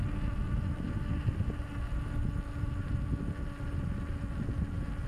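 Wind buffeting the microphone and road rumble while a bicycle rides on asphalt, with a steady buzzing hum over it.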